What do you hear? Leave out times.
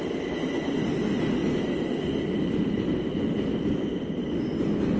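Madrid Metro train pulling out of an underground station and running off into the tunnel.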